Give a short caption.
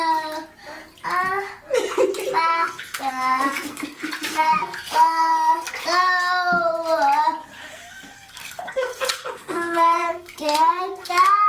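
A toddler singing in long held notes, with water splashing and sloshing in a bathtub.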